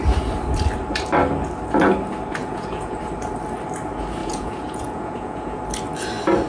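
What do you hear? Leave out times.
Eating by hand close to the microphone: wet smacks and clicks of chewing and of fingers working through slimy okro soup and banku, scattered unevenly, over a faint steady hum.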